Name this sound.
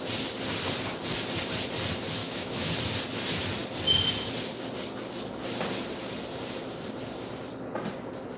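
paint roller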